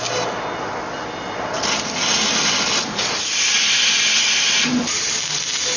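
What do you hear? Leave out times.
OREE fiber laser cutting head hissing with its assist gas while cutting countersunk holes in thick steel plate.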